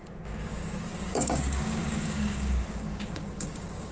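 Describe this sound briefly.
Scattered small metal clicks and taps from the parts of a Ronson Comet lighter being handled and fitted together with a screwdriver.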